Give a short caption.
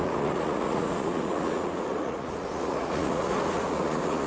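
Kyiv metro train running through a tunnel, heard from inside the carriage: a loud, steady rumble of wheels on rail.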